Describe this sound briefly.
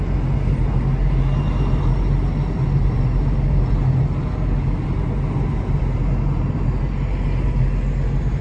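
Suzuki car driving at speed, heard from inside the cabin: a steady low rumble of engine and tyre road noise.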